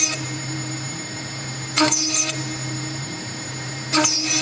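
CNC drilling router's spindle running steadily as its small drill bit pecks hole after hole into a metal plate. A loud, sharp, high-pitched cutting screech comes three times, about every two seconds, with each plunge into the metal.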